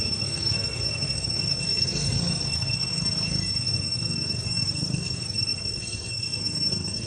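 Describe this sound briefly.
A steady, high-pitched insect drone, typical of cicadas, runs unbroken over a low rumble.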